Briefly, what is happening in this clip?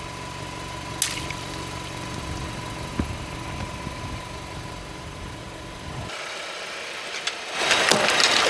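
A car tyre rolling over a white crumbly object and crushing it.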